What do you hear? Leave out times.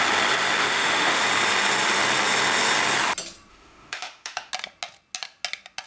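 Electric hand blender's chopper attachment mincing onion in pulses.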